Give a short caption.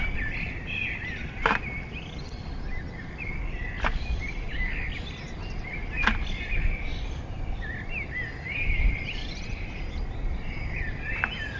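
Small birds chirping and twittering continuously.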